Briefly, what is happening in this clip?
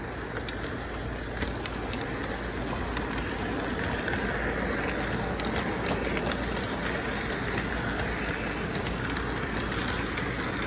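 Electric model train running on its track.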